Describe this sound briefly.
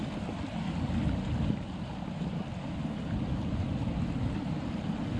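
Fast-flowing stream water rushing steadily, with most of its sound in a heavy low rumble.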